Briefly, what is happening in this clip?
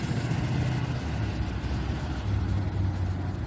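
Low, steady rumble of a motor vehicle's engine running nearby.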